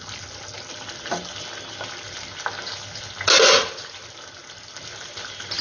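A spatula stirring and scraping faintly in a kadai of fish curry, then a short, loud clatter about three and a half seconds in as the spatula is put down, with a smaller knock near the end.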